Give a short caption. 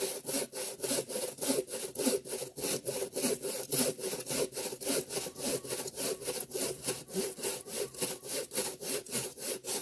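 Silky Gomtaro hand saw cutting through a fallen log in quick, even back-and-forth strokes.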